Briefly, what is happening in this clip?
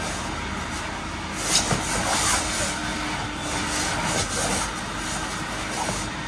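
An inflatable costume's blower fan runs steadily.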